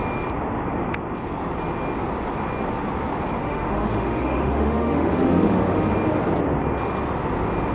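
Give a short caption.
Diesel engine of a Mercedes-Benz-chassis Marcopolo Paradiso 1800 DD double-decker coach running among other buses.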